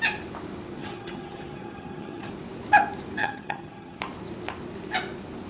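Nanday and jenday conures giving short, sharp calls, about six in all, the loudest about two and a half seconds in. This is the flock's "goodie" call, announcing the food on the plate to the African grey.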